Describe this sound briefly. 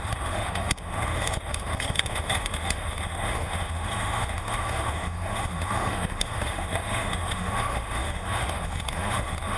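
Snowmobile engine running under throttle as the sled climbs, its track churning up dirt.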